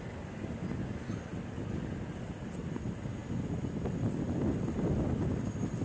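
Road traffic on a busy city street: a steady rumble of cars and buses going by, growing louder in the last couple of seconds.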